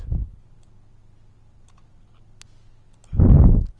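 A few sparse computer mouse clicks over a steady low electrical hum. Near the end comes a louder short burst of low rumbling noise, about half a second long.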